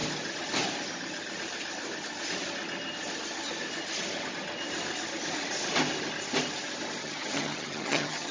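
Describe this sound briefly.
Automatic paper plate forming machine line running: a steady mechanical hum of motors and conveyor belts with a faint high whine, broken by sharp clacks at irregular intervals.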